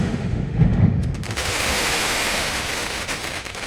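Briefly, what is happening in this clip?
Fireworks going off.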